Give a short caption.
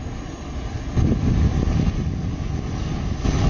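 Heavy diesel engine of a Volkswagen Constellation box truck running and being revved, its pitch stepping up and down as it pulls away and shifts.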